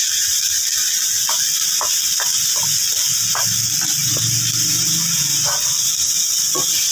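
Food sizzling steadily in a hot frying pan, with a string of short clicks and scrapes from a wooden spatula against the pan and a glass bowl as chopped vegetables are pushed in.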